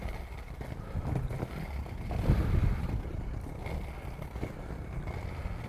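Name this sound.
inline skates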